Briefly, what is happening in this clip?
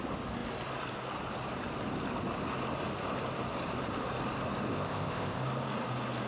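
Motorboat engine running as a boat passes.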